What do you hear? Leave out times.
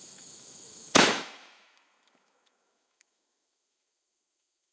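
Insects buzzing steadily.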